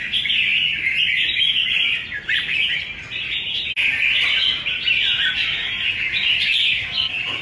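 Red-whiskered bulbuls chirping and calling in a dense, unbroken stream, with a brief dropout about three and a half seconds in.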